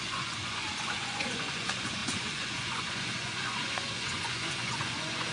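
Water sloshing and dripping as vegetables are washed by hand in a steel bowl, with scattered small splashes and drips.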